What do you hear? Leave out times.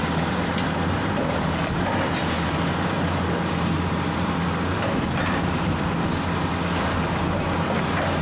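Diesel engines of heavy demolition excavators, a Liebherr 944 C high-reach machine among them, running steadily.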